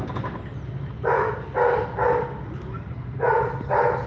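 A dog barking in two runs of three quick barks, over a steady low rumble.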